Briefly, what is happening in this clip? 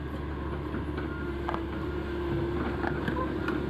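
Komatsu excavator's diesel engine running steadily while it digs, with a few sharp clanks of the bucket and arm working.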